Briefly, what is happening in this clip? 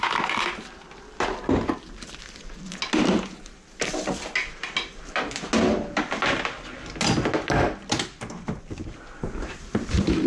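Irregular knocks, thunks and rustling as a drum drain-cleaning machine, a bucket and rags are handled and set in place under a kitchen sink.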